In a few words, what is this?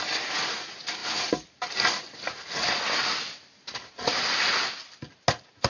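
scraping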